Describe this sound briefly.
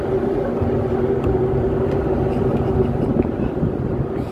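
Steady drone of a ship's engines and machinery on the open deck.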